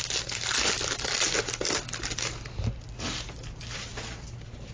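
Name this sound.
card pack wrapper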